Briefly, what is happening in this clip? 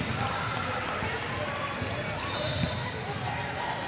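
A basketball game in a gym: the ball bouncing on the hardwood court and voices of players, coaches and spectators echoing in the hall. Several short, high squeaks come and go.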